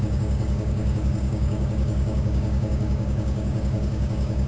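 Car engine idling steadily with a low, even pulsing.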